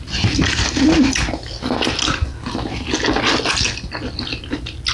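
Close-miked biting and chewing of sauce-coated corn on the cob: a string of irregular crunches and wet smacks, loudest between about one and two and a half seconds in.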